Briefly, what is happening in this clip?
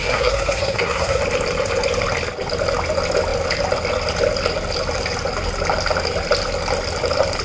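Water from a small homemade cement fountain pouring in thin streams from three PVC pipe spouts and splashing steadily into the water-filled basin below.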